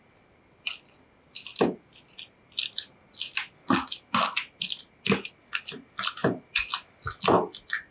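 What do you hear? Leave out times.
Boiled potato chunks being mashed by hand with a potato masher in a metal loaf pan.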